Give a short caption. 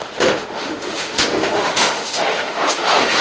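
Repeated rubbing and rustling as a cloth wipes the floor and a sheet of vinyl flooring is shifted.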